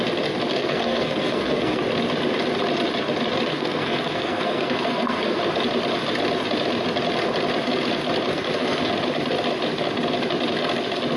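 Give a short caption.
Eggs at a rolling boil in a stainless steel pot: steady bubbling of the water with a fast, continuous rattling as the eggs jostle against the pot.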